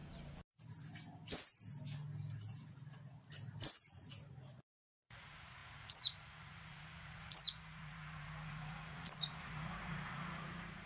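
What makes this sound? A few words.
white-eye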